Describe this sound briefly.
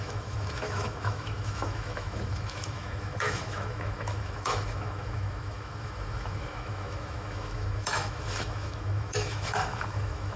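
A metal spoon clinks against a stainless steel pot as lettuce leaves are stirred in it: about seven sharp clinks spread unevenly, over a low steady hum.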